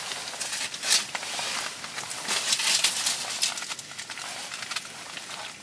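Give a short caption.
A spoon clicking and scraping in a frying pan of pasta, with the rustle of a winter jacket as the arms move.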